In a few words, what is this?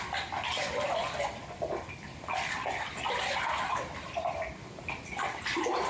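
bath water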